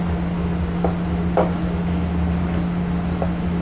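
Writing on a board: a handful of short taps and strokes from the writing tool, the clearest about one and a half seconds in and just before the end, over a steady low hum.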